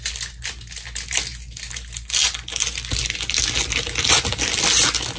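Foil booster pack wrapper crinkling as it is handled and torn open, the crinkling getting denser and louder from about halfway through.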